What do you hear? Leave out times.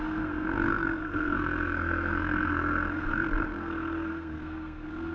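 ATV (quad) engine running hard on the throttle in sand, its pitch rising and falling as the rider works the throttle, with a few brief drops as the throttle is let off.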